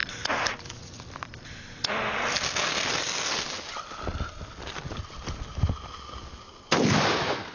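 Tornado firecracker bomb set in a plastic pipe: its lit fuse hisses, then it goes off with one loud bang about three-quarters of the way through, the blast dying away over about a second.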